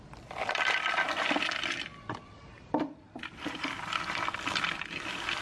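Crunchy fried diamond cookies clattering and rattling onto a ceramic plate, a dense crackly clatter in two spells as they are tipped out and then spread by hand. A single sharp knock comes about halfway through.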